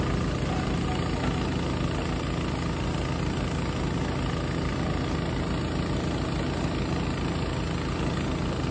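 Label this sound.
drilling rig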